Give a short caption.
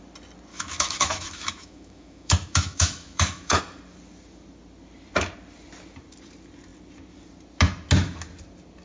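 Kitchen knife cutting and chopping through a morwong's body and rib bones on a wooden cutting board: irregular sharp knocks of the blade hitting the board, some in quick runs of three or four, with softer scraping and cutting between them.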